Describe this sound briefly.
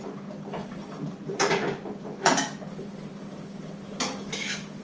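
A cooking utensil knocking and scraping in a pan on a stovetop: irregular clinks and short scrapes.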